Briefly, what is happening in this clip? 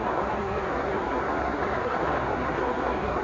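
Paramotor engine and propeller running steadily at cruise throttle.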